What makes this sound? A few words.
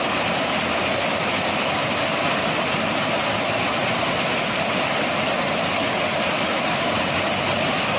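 waterfall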